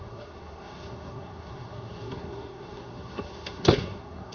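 Boat helm seat and its mounting hardware handled by hand: a few faint ticks, a small click, then one sharp knock about four seconds in, over a steady low hum.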